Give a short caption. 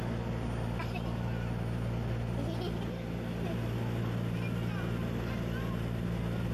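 Steady low drone of the electric air blower that keeps an inflatable obstacle course inflated, running continuously, with a couple of brief thumps.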